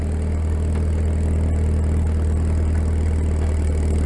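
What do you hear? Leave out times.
Engine of a small machine running steadily at close range as it moves a trailer.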